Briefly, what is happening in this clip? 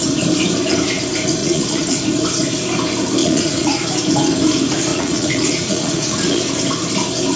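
Steady trickle of running water with a low hum beneath it, unchanging throughout.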